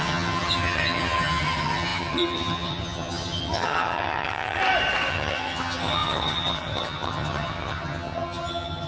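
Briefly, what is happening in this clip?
Indoor volleyball play in a large hall: the ball is struck and bounced on the hardwood floor, with sharp hits scattered through. Players shout calls, and the sound echoes around the hall.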